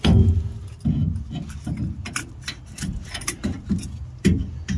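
Metal clunks and clicks as a Nissan C200 differential carrier, with its ring gear and carrier bearings, is worked by hand into the axle housing, a tight fit against the side spacers and the pinion gear. One heavy knock comes about a quarter second in, then a run of irregular lighter clinks.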